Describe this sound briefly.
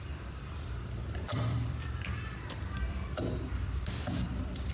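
A bowl of soft, glossy slime being squeezed and folded by hand, trapped air popping out in a series of sharp clicks and squelches.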